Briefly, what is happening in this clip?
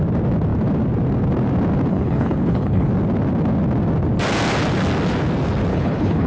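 Steady heavy rumble of wind on the microphone.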